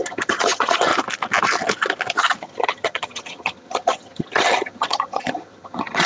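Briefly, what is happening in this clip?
Cardboard trading-card box and its foil-wrapped card packs rustling and crinkling as they are handled and pulled out, in irregular scrapes and crackles.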